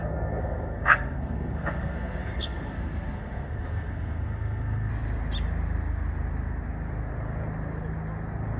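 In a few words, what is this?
dog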